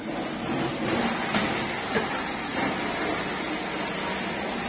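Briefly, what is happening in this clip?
Plastic moulding machine in a small workshop running with a steady hum.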